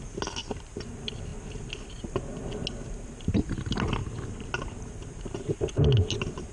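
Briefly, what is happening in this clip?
Scuba diver breathing through a regulator underwater.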